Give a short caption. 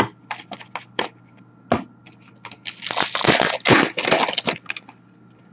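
Packs of 2019-20 Upper Deck Series 1 hockey cards being torn open.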